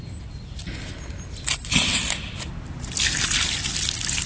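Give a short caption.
A stream of water poured over raw lamb pieces held in the hands, splashing and trickling into a wicker basket as the meat is rinsed.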